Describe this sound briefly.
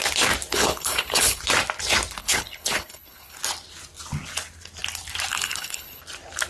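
Hands kneading and squeezing bead-filled slime.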